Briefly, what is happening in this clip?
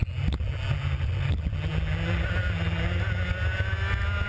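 Two-stroke racing kart engine heard onboard, revving up and falling back again and again as the kart accelerates and slows through corners.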